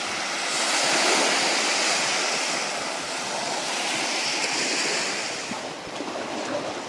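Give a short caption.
Gentle sea waves washing on a sandy shore.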